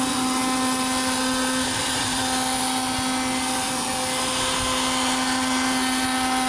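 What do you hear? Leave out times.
CNC router spindle running steadily with its bit cutting into a wooden frame: a constant whine with overtones over a hiss of cutting. This is a finishing pass rerun at a corrected depth.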